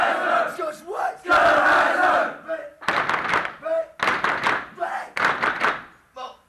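Loud shouting from a drill instructor and a group of Marine recruits: a string of short yelled commands and replies, one after another.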